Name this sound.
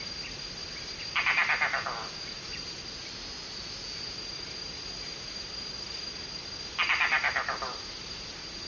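bee-eater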